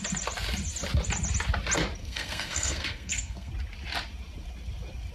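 A cat batting a wire cage ball toy across a hard floor: a string of short, high, light rattles and taps, with a heavier thump about a second in.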